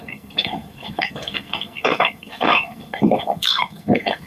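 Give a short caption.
Close-up chewing of a mouthful of breakfast skillet food, with a series of short, irregular clicks, including a few sharp ones from a metal fork against a cast iron skillet.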